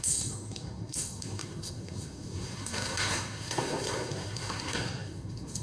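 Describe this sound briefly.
Close handling noises: scattered sharp clicks and rustling.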